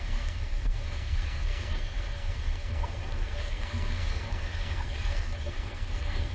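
Water rushing along the hull of a J-35 sailboat under sail, with wind rumbling on the microphone.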